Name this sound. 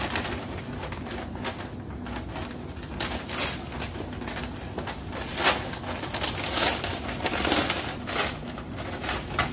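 wrapping paper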